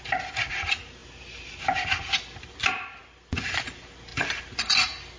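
Chef's knife cutting raw pork belly on a wooden cutting board: a run of uneven knocks of the blade on the wood, the sharpest about two and a half seconds in.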